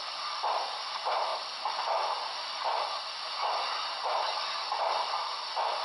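Paragon 4 sound system of a model ATSF 4000 class 2-8-2 steam locomotive playing steady steam chuffs, about one and a half a second, over a constant hiss as the locomotive runs.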